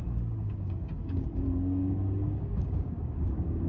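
Toyota 86's 2.0-litre flat-four engine under hard acceleration, heard from inside the cabin: the engine note climbs in pitch, drops back and climbs again.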